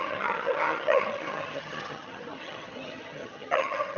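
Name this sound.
dog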